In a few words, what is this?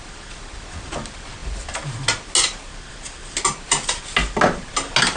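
hand tools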